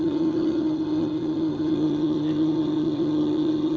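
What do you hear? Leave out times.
Cabin noise of a Boeing 737-700 in the climb after takeoff: its CFM56-7B jet engines and the air rushing past make a loud, steady drone with a constant low hum note running through it.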